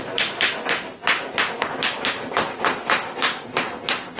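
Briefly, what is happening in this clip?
Hammer tapping on the wooden strips of a glued-up panel.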